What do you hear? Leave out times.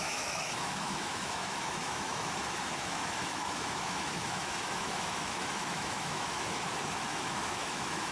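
Steady rush of flowing water.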